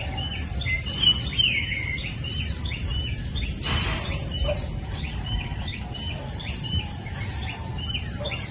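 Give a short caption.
Outdoor morning soundscape: a steady high-pitched insect drone with many birds chirping and calling over it, short calls repeated throughout.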